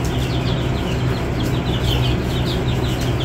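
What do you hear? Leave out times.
A flock of young chicks peeping: many short, high peeps overlapping without a break, over a steady low hum.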